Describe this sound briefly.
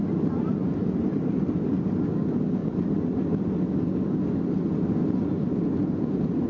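Cabin noise of a Boeing 737-800 moving along the runway: its CFM56 turbofan engines and rolling gear make a steady, even low rumble that neither rises nor falls.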